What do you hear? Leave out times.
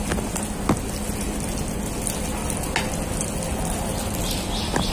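Water sprinkled from a plastic mineral-water bottle onto soil in small seedling polybags: faint pattering, with a few sharp clicks scattered through.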